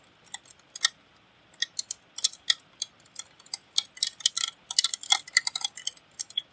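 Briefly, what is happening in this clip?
Raindrops hitting the metal casing of a window air conditioner.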